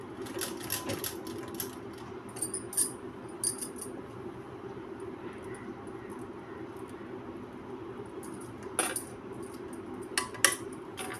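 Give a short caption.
Sewing machine running steadily while stitching gathers into thin fabric, with glass and metal bangles on the sewer's wrist clinking in a few short jingles, the loudest late on.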